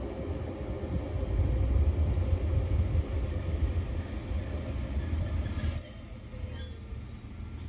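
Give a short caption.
Two-car Class 142 Pacer diesel railbus running in slowly: a steady low rumble from its underfloor engines and wheels on the track.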